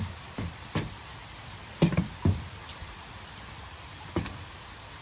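Handling noise from a large blue catfish being lifted and held on a dock: about five dull knocks and thumps, a second or so apart, over a faint steady background hiss.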